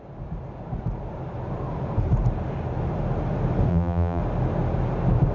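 A low, wind-like rumbling rush of noise that fades in from silence and keeps growing louder.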